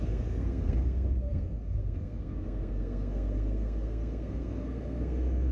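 Steady low engine and road rumble of a moving vehicle, heard from inside its cab.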